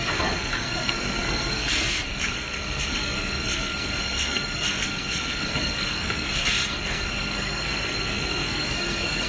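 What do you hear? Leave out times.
A Woodmaster WM-S260 high-speed chalk-mark defect-cutting saw running.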